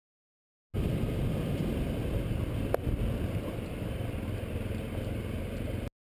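Motorcycle ridden along a dirt road, recorded on an onboard camera: the engine running under heavy wind rumble on the microphone, with a single sharp click about halfway through. The sound starts abruptly about half a second in and cuts off suddenly near the end.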